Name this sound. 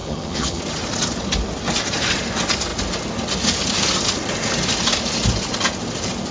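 plastic wrap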